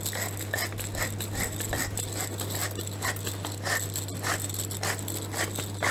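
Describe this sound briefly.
Hand-twisted pepper mill grinding peppercorns: a fast, continuous run of crunching clicks.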